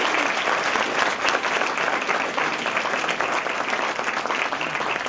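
Audience applauding, a dense patter of many hands clapping that begins to thin out and fade near the end.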